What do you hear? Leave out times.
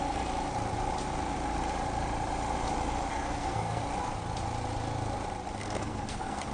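Royal Enfield Himalayan 411 motorcycle running at a steady cruising speed, with an even drone of engine and road noise.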